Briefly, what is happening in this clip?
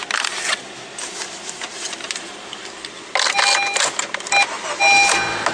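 Keys jangling at the ignition of a 2017 Honda Fit.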